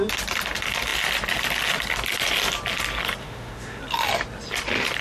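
A thin clear plastic snack bag crinkling as it is handled and opened, for about three seconds, followed by a couple of brief quieter crackles.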